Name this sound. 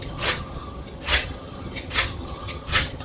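vegetable peeler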